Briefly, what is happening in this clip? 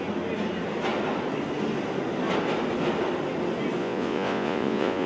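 Subway train running, with a steady rumble and many short clacks and rattles.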